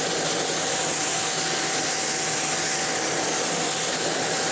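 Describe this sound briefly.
Kränzle pressure washer spraying through a 25-degree tip onto a muddy tire and wheel well: a steady loud hiss of the water jet and spatter, with the pump's steady hum underneath, for a pre-rinse of the wheel.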